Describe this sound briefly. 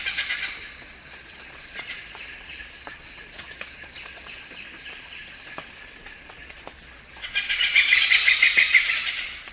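Oriental pied hornbill calling.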